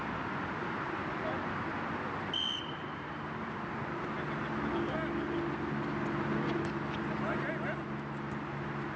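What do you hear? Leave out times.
Outdoor ambience of an amateur soccer match: a steady background roar with scattered distant shouts from players.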